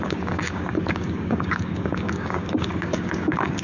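Close-miked eating sounds: wet chewing, mouth clicks and smacks, with sips through a drinking straw. The clicks come thickly throughout, with a few louder smacks in the second half.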